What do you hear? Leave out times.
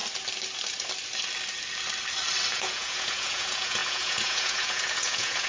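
Streaky bacon and an egg frying in a pan: a sizzle with many sharp pops and crackles of spitting fat.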